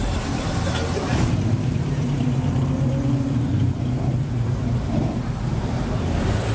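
Car engine running at low revs with a steady low rumble, with the sound changing about one and a half seconds in.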